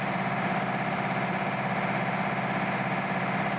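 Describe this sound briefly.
Small rice mill running steadily under load: a Yanmar TF 300 single-cylinder diesel engine drives a YMM 20 rice huller and its grain elevator, giving a loud, even drone with a low hum and the whir of the mill.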